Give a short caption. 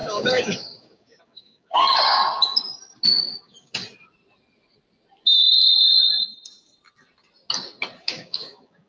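Basketball game sounds in a gym: shouting voices early on and short high squeaks.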